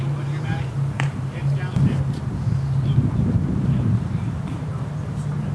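Distant voices and chatter over a steady low hum, with one sharp click about a second in.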